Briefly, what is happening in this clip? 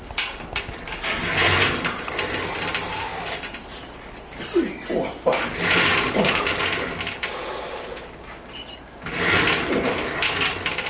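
Repetitions of a lat pulldown on a chain-driven machine.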